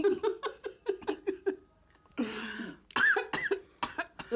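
People laughing hard: a quick run of even 'ha-ha-ha' pulses for about two seconds, then more laughter with breathy bursts and high squeals.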